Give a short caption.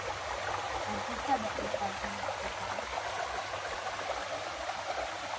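Shallow rocky stream running over stones in a steady rush of water, with small gurgles and splashes.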